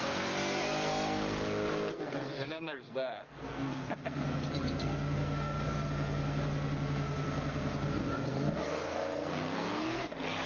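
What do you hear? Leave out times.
Ford Mustang Cobra's V8 revving up and down.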